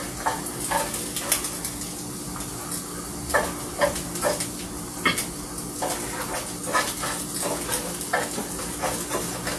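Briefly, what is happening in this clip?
Chopsticks clicking and scraping against a frying pan and a plate as pan-fried pieces are turned and lifted out, many light clicks at an uneven pace, over a faint sizzle of frying.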